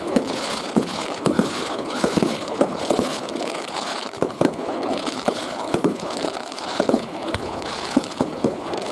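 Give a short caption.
Aerial fireworks bursting in a fast, irregular run of sharp bangs, sometimes several in quick succession, over a continuous noisy haze.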